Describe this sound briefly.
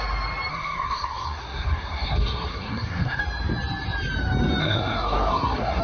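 Sirens of a 2019 Pierce Enforcer aerial platform fire truck running on a call.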